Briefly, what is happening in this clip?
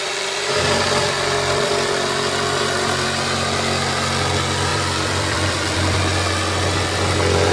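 Corded jigsaw cutting a sheet of wall paneling.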